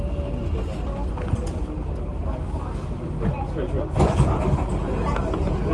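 Metro train cabin rumbling low as the train slows to a stop at a station, with passengers' voices faintly over it and a louder stretch of noise near the end.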